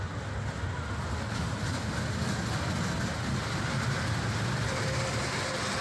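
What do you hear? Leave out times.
Small dragon-shaped fairground roller coaster running on its steel track, its wheels rumbling and rattling.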